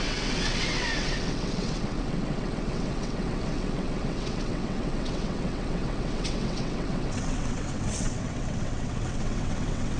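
Diesel engine of an expedition truck running at low speed as it crawls along, a steady low rumble that rises a little about seven seconds in.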